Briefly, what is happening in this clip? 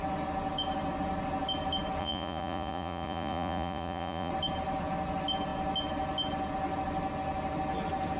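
Haas SL20T CNC lathe spindle running with a steady whine.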